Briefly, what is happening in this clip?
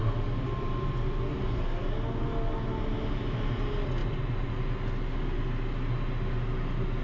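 Ship's deck crane running as it works: a steady low machinery hum with wavering whining tones that rise and fall with the load.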